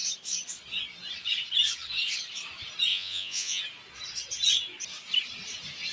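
A colony of zebra finches chirping: many short, high calls overlapping without a break.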